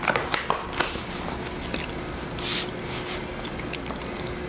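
Paperboard spaghetti box being opened and handled: a cluster of sharp crackling clicks in the first second and a short rustle a little past the middle, over a steady low hum.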